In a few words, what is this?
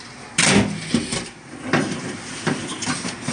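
sink washing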